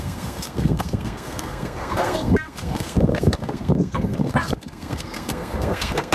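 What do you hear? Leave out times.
Irregular knocks, scuffs and thuds of luggage and a plastic cool box being handled and set down in a car boot.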